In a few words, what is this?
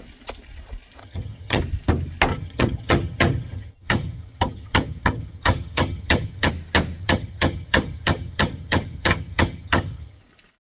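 hammer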